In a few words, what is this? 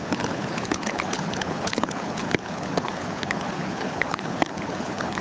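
water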